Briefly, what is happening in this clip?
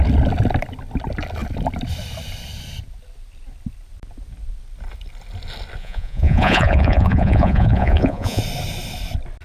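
Scuba diver breathing through a regulator underwater.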